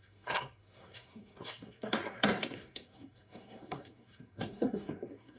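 Hand-tool handling clicks and light knocks: a screwdriver and a plastic pinch-off pliers worked against the small hose clamp on a lawnmower engine's fuel line. A sharp click about half a second in, then scattered clicks and rattles.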